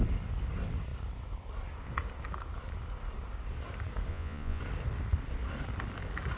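Wind buffeting the phone's microphone: a steady, uneven low rumble, with a few faint clicks about two seconds in.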